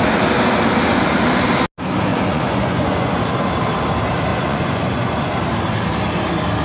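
New Holland combine harvester at work, its engine, header and threshing gear making a steady, loud mechanical din. The sound breaks off for an instant about one and a half seconds in, then carries on a little quieter.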